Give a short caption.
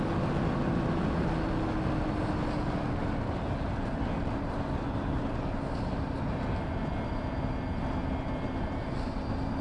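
Husqvarna Svartpilen single-cylinder motorcycle cruising at a steady speed on the highway, its engine holding one steady note under heavy wind rush on the microphone.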